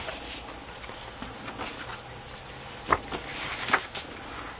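Thick paper pages of a handmade journal being turned by hand: faint rustling with a few light taps and flicks, the clearest about three seconds in and again near four.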